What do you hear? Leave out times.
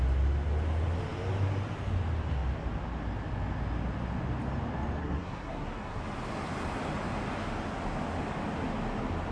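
Road traffic on a busy city street, a steady wash of passing vehicles.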